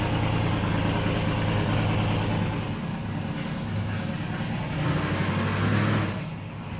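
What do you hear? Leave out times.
Twin-turbo LSX V8 of a Buick Skylark running at a steady idle as the car is pulled onto an alignment rack.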